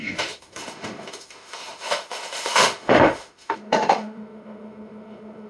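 Kitchen handling noises: clattering and rustling as utensils are rummaged from a kitchen drawer, with one loud knock about two and a half seconds in as something is set down on the table. A faint steady hum follows for the last couple of seconds.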